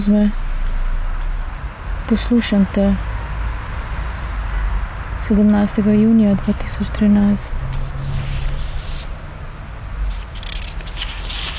poems garden, Via Pasquale Besenghi, Trieste, Italy - reading poem
pramen svetlobe skoz prašno vročino zjutraj
ostanki temin na robovih
tišina, molčiš?
in traja. čas traja, molk traja
tišina je hip, 18. junija 2013
zrelo klasje visokih trav
migetajoče v vetru
ti molčiš
govoriš mi skozme, poslušam te, 17. junija 2013